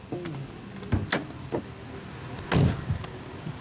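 The driver's door of a 2014 Kia Sorento swung shut with one solid thud, almost three seconds in. A few sharp clicks from inside the car come a little earlier.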